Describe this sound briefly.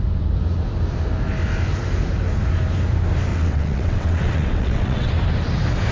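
Airliner cabin noise in flight.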